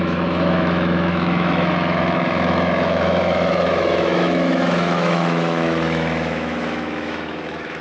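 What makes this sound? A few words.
propeller airplane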